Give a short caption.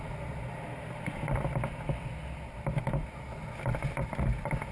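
BMW F650GS Dakar's single-cylinder engine running steadily at low speed on a rough gravel track, with frequent sharp knocks and rattles as the bike jolts over bumps and stones.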